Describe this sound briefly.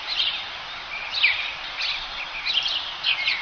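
Birds chirping over a steady outdoor hiss, with short, high, downward-sliding chirps repeating throughout.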